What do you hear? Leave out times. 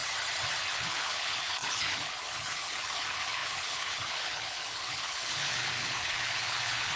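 Spinach sizzling as it wilts in a hot wok, giving a steady hiss, while a metal utensil stirs it. A few sharp clicks of the utensil against the pan.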